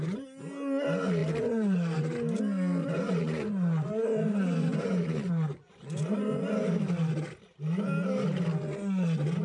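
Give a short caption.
Several male lions roaring together in chorus.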